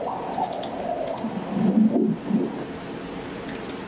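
Pulsed-wave Doppler audio from an ultrasound scanner sampling the main renal artery at its origin from the aorta: a whooshing signal that swells and fades with each heartbeat, the sound of arterial blood flow.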